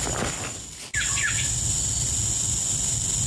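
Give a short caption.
Steady high-pitched insect chorus of crickets or cicadas.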